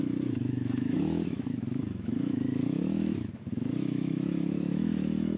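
Pit bike's small single-cylinder engine pulling hard uphill over rocks, the throttle held open with brief dips in revs about a second in and a sharp chop of the throttle about three seconds in before it picks up again. Stones clatter under the tyres.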